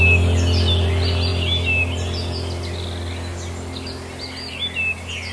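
Small birds chirping and twittering over a steady low hum, the whole gradually fading out.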